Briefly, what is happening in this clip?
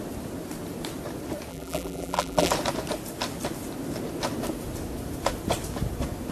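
Irregular sharp clicks and taps, a dozen or so spread unevenly.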